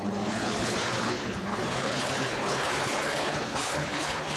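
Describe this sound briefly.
Mini monster truck's engine running hard as it drives.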